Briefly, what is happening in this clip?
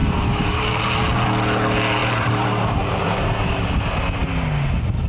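Pickup truck engine revving hard while its tyres spin and throw snow during donuts.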